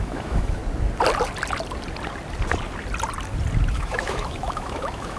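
Shallow seawater lapping and trickling over rocks, with small irregular splashes and a low rumble of wind on the microphone.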